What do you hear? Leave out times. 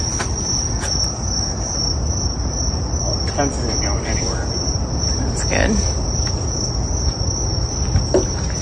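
Insects trilling in one steady high tone throughout, over a low outdoor rumble, with a few faint knocks.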